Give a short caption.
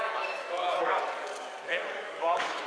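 Several young men talking at once.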